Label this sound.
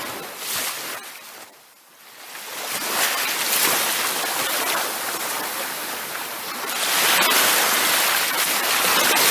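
ocean waves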